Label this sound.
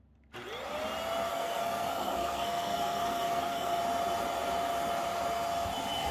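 vacuum cleaner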